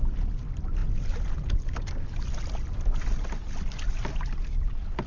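Stiff, constant wind buffeting the microphone as a loud, uneven low rumble, with scattered light ticks and slaps from the kayak and the choppy water around it.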